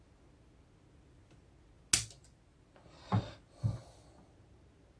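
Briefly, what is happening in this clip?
Bonsai pruning shears and cutters snipping twigs off a small field elm bonsai: about seven short, sharp snips at uneven intervals, two of them in quick succession.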